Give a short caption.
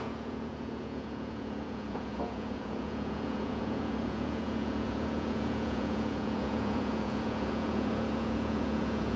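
Bandit wood chipper and Kobelco excavator diesel engines running steadily, with the chipper loudly chewing through wood fed in by the grab in three spells.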